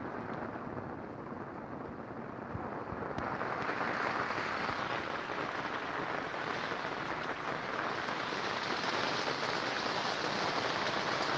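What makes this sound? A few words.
rain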